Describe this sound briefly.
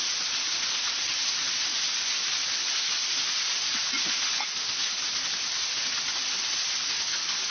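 Water pouring from pipe spouts and a thin waterfall, splashing steadily onto a concrete floor and onto people bathing under it: an even hiss.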